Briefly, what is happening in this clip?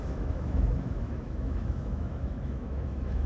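Steady low rumble of engine and road noise heard inside the cab of a moving lorry.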